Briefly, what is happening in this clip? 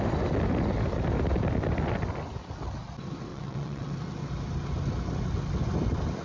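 Hero Honda CD100's 97 cc four-stroke single-cylinder engine running as the motorcycle is ridden along the road, rising and falling in loudness.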